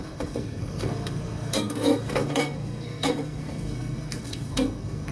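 Metal slotted spatula stirring pork pieces in sauce in a nonstick pan, with irregular clinks and scrapes against the pan, a quick cluster of them about two seconds in.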